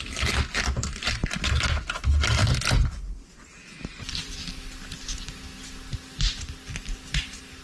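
Flexible TPU (NinjaFlex) Pop It print being peeled off the glue-stick-coated glass bed of a 3D printer, a dense crackling and tearing as it comes away. This is followed by three sharp single pops about a second apart as bubbles of the printed Pop It are pushed through.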